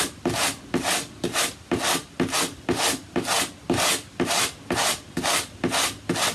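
A brush rasping in quick, even strokes, about two a second, as it combs unravelled paracord out into loose fluffy fibres.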